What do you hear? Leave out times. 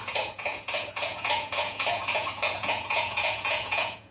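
A spoon stirring flour and water in a mug with quick, even strokes that clink against the sides, mixing a flour paste to thicken porridge. The stirring stops briefly a few times.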